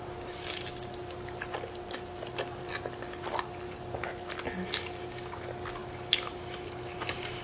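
Close-up mouth sounds of a person eating fettuccine in cream sauce: chewing with small wet smacks and clicks, and noodles being sucked in. A faint steady hum runs underneath.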